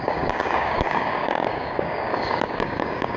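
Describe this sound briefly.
Fireworks going off: a long, dense run of rapid firecracker bangs and crackling, with a few faint falling whistles now and then.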